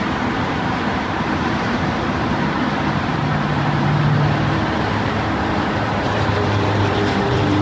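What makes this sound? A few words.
engine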